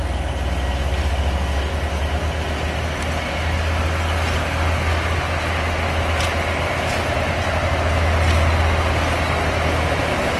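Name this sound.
diesel locomotive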